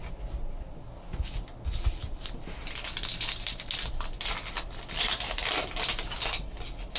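Trading card pack wrapper being torn open and crinkled by hand: a run of short crackling rustles, busiest in the middle of the stretch, with a few soft knocks of cards being set down near the start.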